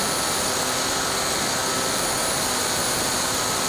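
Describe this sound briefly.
Onboard sound of a Bixler 2 foam RC plane in flight: its NTM 35-30A 1400kv brushless electric motor and 9x6 propeller whining steadily over a constant rush of air. The whine wavers and dips in pitch a few times.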